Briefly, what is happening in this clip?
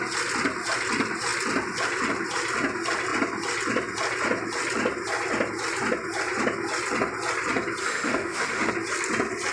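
Heidelberg GTO 46 single-colour offset printing press running at speed.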